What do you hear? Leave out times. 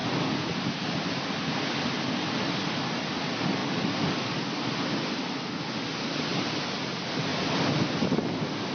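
Tropical-storm wind gusting through palm trees with driving rain, a loud continuous rush that surges and eases, with the wind buffeting the microphone.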